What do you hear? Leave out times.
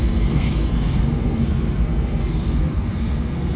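Car driving along a paved road, heard from inside the cabin: a steady low rumble of engine and tyres.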